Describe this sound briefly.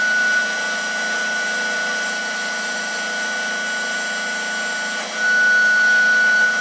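Ship's deck machinery running with a steady drone of several held tones.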